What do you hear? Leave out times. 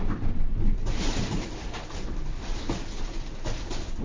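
Crinkly fabric cat tunnel rustling and crackling as cats scramble in and around it, with soft thuds of paws on carpet.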